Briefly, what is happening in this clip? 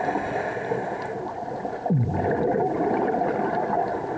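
Scuba regulator breathing underwater.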